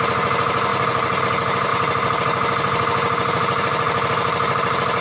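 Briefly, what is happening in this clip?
Outrigger boat's engine running steadily under way.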